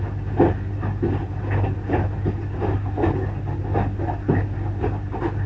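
Asko front-loading washing machine running a wash cycle at tumbling speed: a steady low motor hum under soft, irregular swishes and light thumps of the laundry turning over in the drum.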